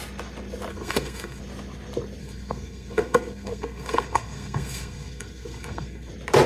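Small plastic parts of a Magic Mixies crystal ball's misting module being handled and fitted back together: scattered light clicks and taps, with one sharper click about six and a half seconds in.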